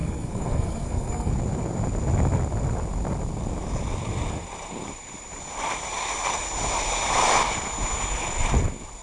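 Wind buffeting the microphone of a camera carried by a skier on the move, a loud low rumble that eases about four and a half seconds in. Then the hiss of skis sliding and scraping on packed snow, strongest around six and a half to seven and a half seconds in.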